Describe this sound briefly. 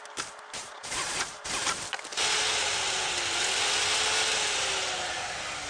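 Hand tool work on an aluminium plate, cutting slots for the sled's pulling attachment: a quick string of sharp metallic knocks and clinks.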